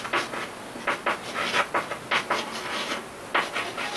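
Chalk writing on a blackboard: a string of short, irregular taps and scrapes, a few each second, as letters are written.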